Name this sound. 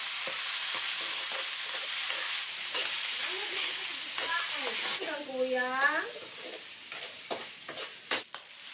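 stir-frying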